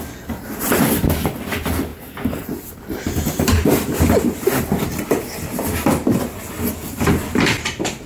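An Alaskan Malamute mouthing and pawing a cardboard box on a wooden table top and pulling it off, with irregular scrapes, knocks and rustles of cardboard.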